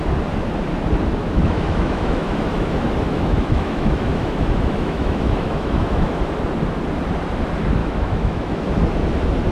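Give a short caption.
Gulf of Mexico surf breaking and washing up a sandy beach in steady, gently surging waves. Wind buffets the microphone, adding a low rumble underneath.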